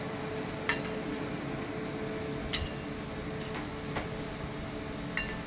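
Stainless-steel ladle clinking against a steel kadhai and serving bowl as curry is ladled out: a handful of sharp, scattered clinks, the loudest about two and a half seconds in, over a steady background hum.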